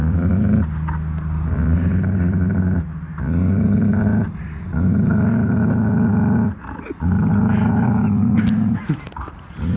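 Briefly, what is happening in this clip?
Dog growling over a tug-of-war toy.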